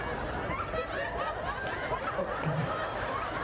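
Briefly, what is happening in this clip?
Audience laughing, many voices together, breaking out all at once and keeping up.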